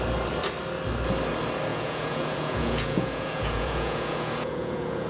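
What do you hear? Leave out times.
Steady hum and hiss of factory machinery on a frying-pan production floor, with a few short sharp clinks and knocks as stainless pans are handled.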